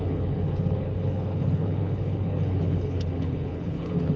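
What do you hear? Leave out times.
An off-road vehicle's engine running as it drives over sand dunes, its pitch rising and falling with the throttle.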